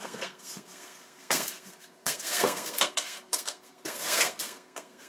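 Metal tools and parts being handled at a machine base, clattering and scraping in bursts: one about one and a half seconds in, a longer one around two and a half seconds, and another around four seconds. A steady hum runs underneath.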